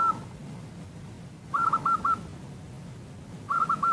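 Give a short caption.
Female zebra dove (perkutut) calling.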